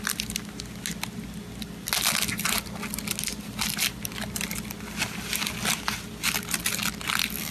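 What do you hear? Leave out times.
Clear plastic bubble wrap crinkling and crackling in the fingers as a zip tie is worked through slits cut in it, in faint irregular clicks with a few louder crackles, over a steady low hum.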